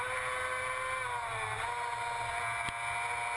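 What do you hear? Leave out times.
Engine of a vehicle lapping a race track, its pitch climbing under throttle and falling away on braking, with quick dips at gear changes several times.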